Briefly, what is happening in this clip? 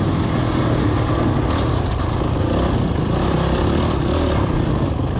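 Honda CRF450 single-cylinder four-stroke dirt bike engine revving up and falling back over and over under hard throttle.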